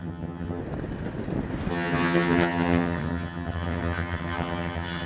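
Motorcycle riding along a road: the engine runs steadily under wind and road noise, with a louder rush of noise for about a second around two and a half seconds in.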